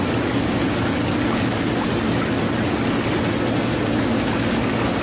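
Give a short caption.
Shallow creek water running and trickling over stones and silt close to the microphone: a steady rushing sound.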